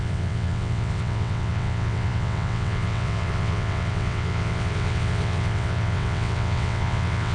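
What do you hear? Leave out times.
Compact John Deere diesel tractor engine running steadily under working load.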